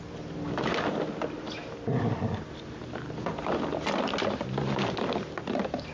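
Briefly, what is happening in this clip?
Puppies play-fighting in a plastic ball pit, with short irregular bursts of play growling and the rattle of plastic balls as they tussle.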